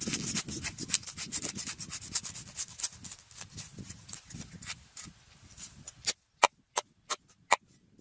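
Cleaver chopping on a wooden chopping block: a fast run of quick chops, then from about six seconds in, slower, sharper chops about three a second.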